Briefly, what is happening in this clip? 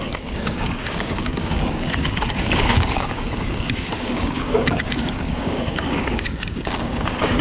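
Rocky Mountain Slayer full-suspension mountain bike ridden fast down a dirt trail: a steady rush of tyre noise and wind on the microphone, broken by frequent clacks and rattles as the bike hits roots and rocks.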